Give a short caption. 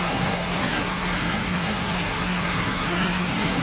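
Steady low machine hum with a hiss of moving air over it, from the grow room's equipment running, with a few faint handling rustles.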